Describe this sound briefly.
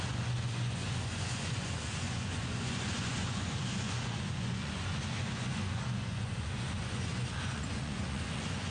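Double-stack intermodal freight train rolling past: a steady, loud rumble of well cars and their wheels on the rails.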